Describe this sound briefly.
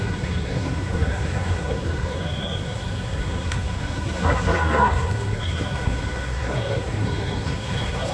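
Street ambience.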